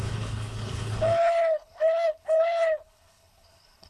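Side-by-side UTV driving, its engine and rattle loud, cut off suddenly about a second in. Then three short hoots at a steady pitch on an owl locator call, blown to make a turkey shock-gobble.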